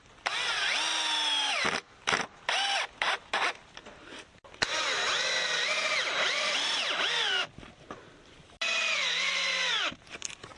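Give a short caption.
Cordless drill driving long screws into wooden framing: several runs of motor whine with short trigger blips between.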